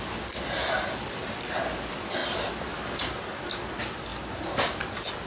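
Seafood shell being picked apart by hand: scattered, irregular sharp cracks and clicks, with soft chewing sounds in between.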